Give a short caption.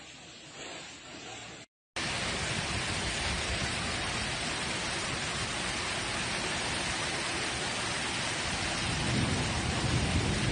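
Hail and heavy rain pelting down, a loud, dense, steady hiss.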